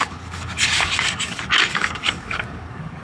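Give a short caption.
Thin paper pages of a simple notebook being turned by hand: papery rustles and swishes, with three sharp snaps as pages flip over.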